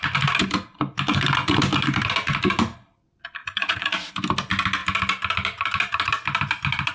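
Fast typing on a Geek GK61 mechanical keyboard with red Gateron optical switches and clear Crystal Crown keycaps: a dense clatter of keystrokes with a slightly deeper tone. It breaks off briefly twice, the longer pause about half-way through.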